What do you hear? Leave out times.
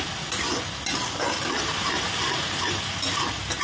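Metal spatula stirring and scraping chickpeas around a kadhai, in spiced oil with a little water added, which sizzles steadily underneath.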